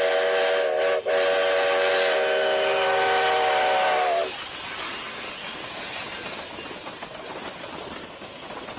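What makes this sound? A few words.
train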